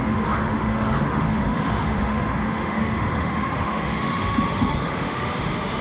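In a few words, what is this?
light-rail train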